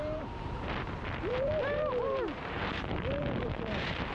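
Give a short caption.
Wind rushing over the camera microphone during a tandem parachute descent under an open canopy, a steady loud rush.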